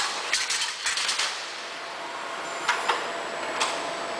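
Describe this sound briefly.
Sheet-bundle packaging line running.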